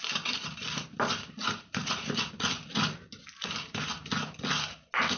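Sliced shallots being ground in a mortar with a pestle (Indonesian cobek and ulekan): repeated crushing, scraping strokes, two or three a second, with one sharp knock of the pestle against the mortar near the end.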